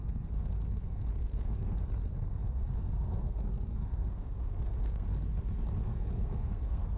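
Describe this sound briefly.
Wind rushing over a GoPro's microphone while cycling: a loud, steady low rumble with faint hiss and scattered light clicks above it.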